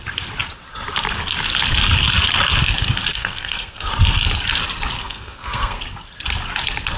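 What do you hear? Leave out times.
Bicycle rolling along a sandy forest dirt path: the tyres make a light hiss on the ground, with scattered small clicks and rattles from the bike.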